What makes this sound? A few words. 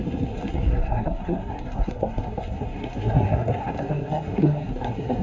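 scuba bubbles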